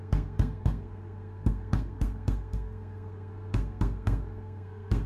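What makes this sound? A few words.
cookie cutter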